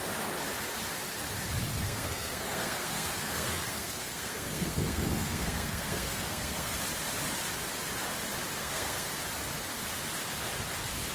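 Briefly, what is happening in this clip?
Heavy rain falling steadily, with low rumbles of thunder several times.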